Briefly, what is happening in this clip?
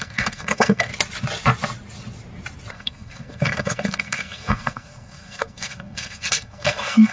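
A deck of oracle cards being shuffled by hand: irregular soft snaps and rustles of card stock.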